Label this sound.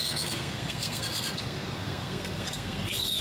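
monkey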